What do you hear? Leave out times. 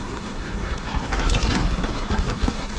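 Mountain bike tyres rumbling and crackling over a dirt and gravel trail at speed, with frequent sharp clicks and knocks as the bike rattles over bumps.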